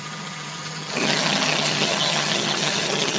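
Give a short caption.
Tractor-driven NHS model 180 wood chipper running with a steady hum.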